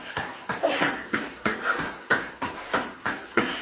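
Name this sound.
footsteps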